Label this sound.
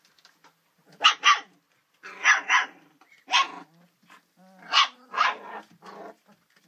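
puppy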